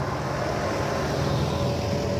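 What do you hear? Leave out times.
A motor vehicle driving past on the road.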